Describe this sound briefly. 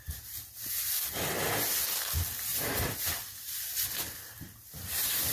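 Rustling and shuffling in straw bedding, with a few soft thumps, as hooves and feet move through the straw close by.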